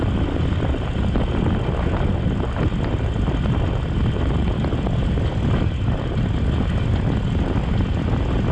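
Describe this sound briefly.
Harley-Davidson Sportster Forty-Eight's air-cooled V-twin running steadily under way, mixed with wind and road noise, heard from a camera on the rider's chest.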